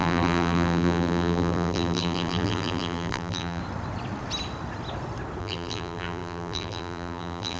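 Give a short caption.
Small birds chirping over and over, each call a quick run of high, evenly spaced notes, with a steady outdoor background.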